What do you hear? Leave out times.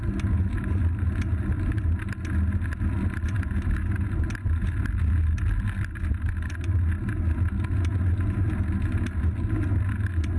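Steady low rumble of wind and road vibration picked up by a GoPro camera mounted on a moving bicycle's seat post, with many small ticks and rattles.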